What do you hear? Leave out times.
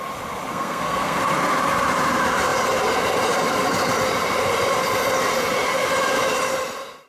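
Amtrak passenger trains on the Northeast Corridor.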